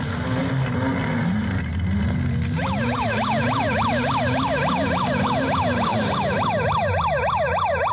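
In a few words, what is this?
siren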